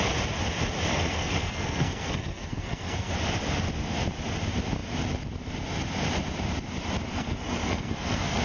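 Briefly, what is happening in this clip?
Loud, steady rush of a waterfall pouring over a wide rock ledge into a fast river, with wind rumbling on the microphone.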